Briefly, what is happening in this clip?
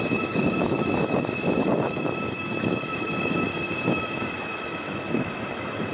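Passenger train rolling slowly past along a station platform: wheels running and knocking on the rails, with a steady high whine over it.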